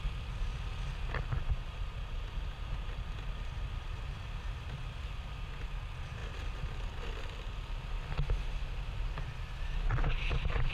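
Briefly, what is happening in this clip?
Wind buffeting the microphone of a camera on a moving scooter, a steady low rumble with scattered knocks.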